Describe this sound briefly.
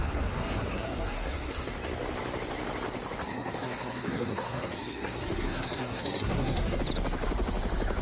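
Helicopter running.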